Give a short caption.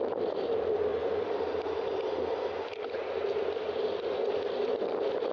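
Steady muffled rushing of wind and road noise on a bicycle-mounted camera's microphone while riding, with a few faint clicks and knocks.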